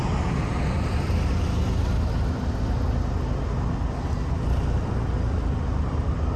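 Road traffic: a steady low rumble of tyres and engines, with a car driving past close by.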